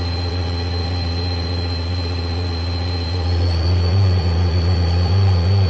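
Haas ST-10Y CNC lathe spindle running, a steady high electric whine over a low hum. About three seconds in, the whine steps up in pitch and the sound grows louder as the spindle is brought up to a higher speed.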